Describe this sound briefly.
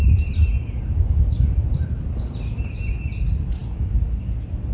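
Small songbirds chirping outdoors.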